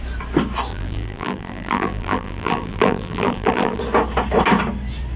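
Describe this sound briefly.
A screwdriver working on a microwave's sheet-metal casing, making irregular small clicks, taps and scrapes.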